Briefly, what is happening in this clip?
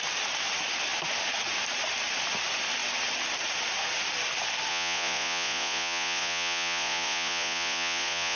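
Steady rain falling.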